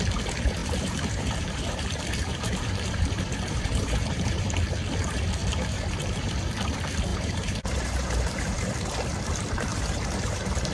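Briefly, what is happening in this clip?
Water trickling steadily, with a low rumble underneath.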